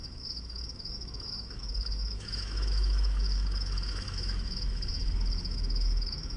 Tafraout, Riverside, Frog and insects
Africa, Morocco, frog, insects, night